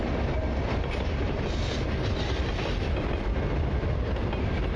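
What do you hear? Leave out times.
Freight cars of a CN mixed freight train rolling past: a steady rumble of steel wheels on the rails.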